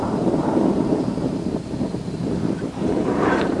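Small butane crème brûlée torch burning with a steady hiss of flame as it scorches carved wood.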